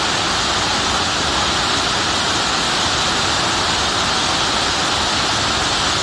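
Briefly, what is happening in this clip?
Waterfall spilling down a steep rock face: a steady, unbroken rush of falling water.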